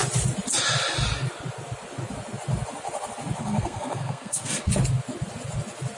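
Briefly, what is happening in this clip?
Pen scratching on sketchbook paper in short shading strokes, faint, with a few light ticks of the pen on the page.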